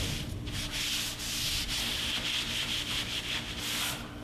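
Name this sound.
rag wiping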